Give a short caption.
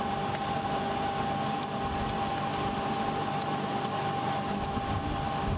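Air blower running steadily with a constant whine, blowing air into a drip-style waste-oil burner in a drum furnace during light-up; its air inlet is partly blocked off.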